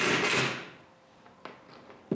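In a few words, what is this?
drill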